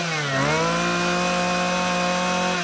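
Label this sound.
brush cutter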